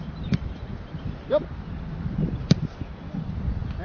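Soccer ball struck twice, a light sharp knock about half a second in and a louder one about two-thirds of the way through, over a steady low wind rumble on the microphone.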